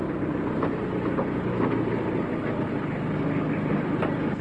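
A van's engine running at low speed as it pulls slowly into a yard, a steady drone with a few faint clicks.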